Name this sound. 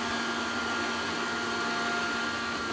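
robot vacuum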